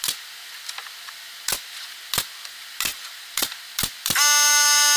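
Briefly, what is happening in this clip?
A pneumatic brad nailer fires about eight sharp shots, driving brads into the plywood cabinet panels.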